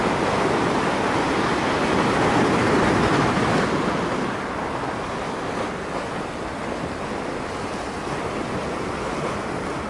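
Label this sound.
ocean waves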